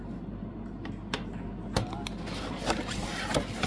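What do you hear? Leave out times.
Fan kit packaging and contents handled by hand.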